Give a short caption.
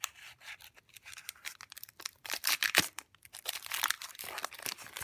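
A foil Pokémon trading card booster pack being crinkled and torn open by hand.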